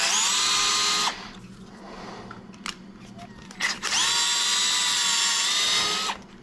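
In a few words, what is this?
cordless screwdriver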